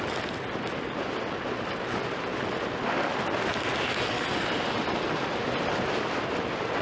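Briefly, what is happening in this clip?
Steady wind rumble on an action camera's microphone mixed with tyre noise from a bicycle rolling along a paved bike path, with a few short knocks from bumps.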